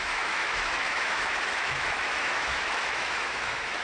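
Audience applauding steadily, easing off near the end.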